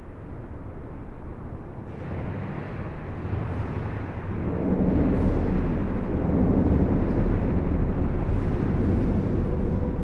Namur, Belgique - The viaduct
This viaduct is one of the more important road equipment in all Belgium. It's an enormous metallic viaduct on an highway crossing the Mass / Meuse river. All internal structure is hollowed.
This recording is made inside the box girder bridge, which is here in steel and not concrete. Trucks make enormous explosions, smashing joint with high velocity and high burden. Infrasounds are gigantic and make effects on the human body, it's sometimes difficult to sustain.
It was very hard to record as everything terribly vibrate and drowned into infrasound strong waves, but an accomplishment. Flavien Gillié adviced me about this kind of recording, in a smaller structure, and thanks to him. It was a dream to record this mythical box girder.
19 April 2016, 07:45